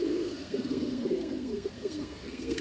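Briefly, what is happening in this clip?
Domestic pigeons cooing over and over in a loft, call after call with no break.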